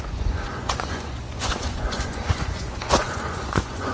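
Footsteps on grass and leaf litter, about one step every three-quarters of a second, over a low rumble.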